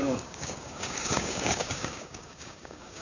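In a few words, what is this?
footsteps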